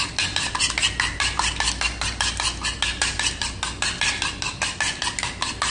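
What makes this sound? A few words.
spoon and bowl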